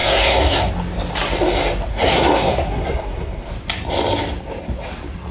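A person slurping instant cup noodles off chopsticks: three loud, noisy slurps about two seconds apart.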